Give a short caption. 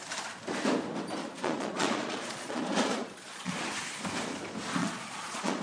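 Green coconuts knocking and thudding against one another as they are handled, unloaded and pulled by hand from a heap, in an irregular run of knocks.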